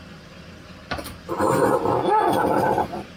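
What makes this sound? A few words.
human voice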